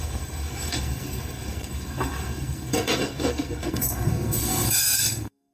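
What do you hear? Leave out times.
Metal fork and spoon clinking and scraping against cooking pans and a steel plate, in scattered light knocks.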